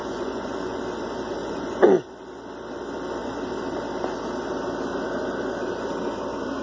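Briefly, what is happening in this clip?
Steady mechanical hum of a running appliance in a small room.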